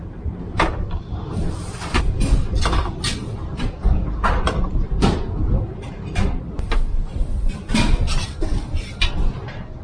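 Self-service buffet handling: metal serving tongs clinking against bowls and a steel chafing dish, with plates and a tray knocked about, a dozen or so separate sharp clinks and clatters. Under them a steady low rumble.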